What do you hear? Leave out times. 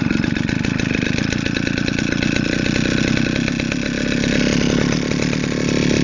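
Stihl 051 AV two-stroke chainsaw, bar and chain removed, pull-started: a few sputters.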